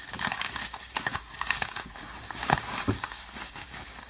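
Kraft bubble mailer being opened by hand: the paper and bubble lining crinkle and crackle in irregular bursts, with a couple of sharper clicks, the loudest about three quarters of the way through.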